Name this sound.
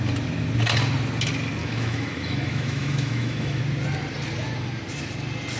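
door lock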